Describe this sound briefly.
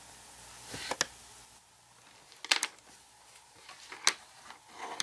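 Loose sheets of printer paper being handled.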